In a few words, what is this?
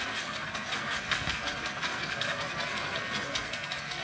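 heavy machinery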